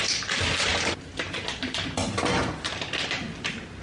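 Kitchen handling sounds: a string of clicks and knocks from plastic measuring cups against a stainless steel bowl, with rustling of a plastic flour packet about half a second to a second in and a louder knock a little past the middle.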